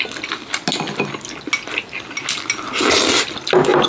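Chopsticks and spoons clinking against bowls and a hot pot during a meal: a scatter of light clicks, with a short noisy burst about three seconds in followed by a few sharper knocks.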